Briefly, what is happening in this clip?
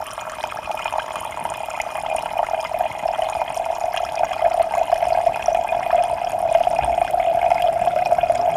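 Acidified leach draining from a glass separatory funnel's stopcock in a thin stream into a glass beaker.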